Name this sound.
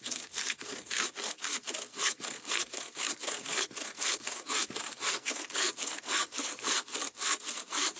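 bow saw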